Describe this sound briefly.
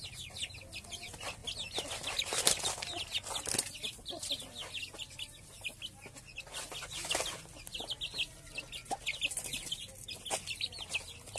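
Aseel chickens clucking and moving about, with many short clicks and scratches.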